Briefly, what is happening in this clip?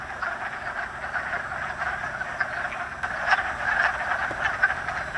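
Breeding chorus of wood frogs in a vernal pool.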